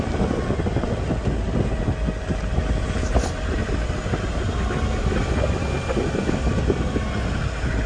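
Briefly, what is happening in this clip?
Golf cart driving along a paved cart path: steady running and rumble with a faint whine that drifts slightly up and down in pitch.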